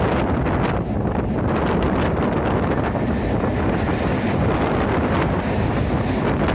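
Heavy wind buffeting the microphone over the running noise of an Indian Railways suburban EMU train moving at speed along the track, a steady dense rush.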